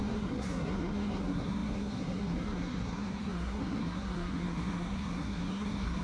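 A motorhome's gasoline engine idling steadily and smoothly, purring after sitting more than ten years, with no knocks or odd noises.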